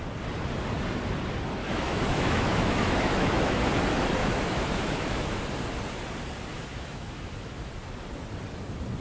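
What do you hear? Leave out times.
Ocean surf washing onto a sandy beach.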